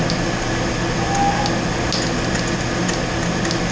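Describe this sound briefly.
Walbro 255 electric fuel pump under 12 volts humming steadily without running up, with a few faint ticks scattered through: the pump motor is trying but is locked up.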